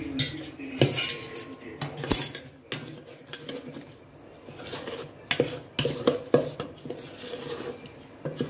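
Steel spoon stirring rice flour in a stainless-steel bowl, scraping and clinking against the metal, with scattered sharp knocks and taps.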